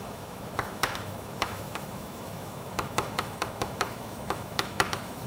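Chalk writing on a blackboard: a string of faint, irregular taps and short scratchy strokes as the letters go down.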